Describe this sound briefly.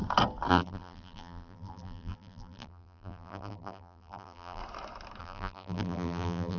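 Water splashing and sloshing as a galvanized steel Spade anchor is hauled by hand up out of the water alongside a boat's hull.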